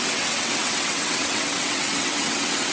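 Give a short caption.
Steady rushing hiss of a robot-held air spray gun atomising paint inside a spray booth, over the booth's extraction air and a low steady hum.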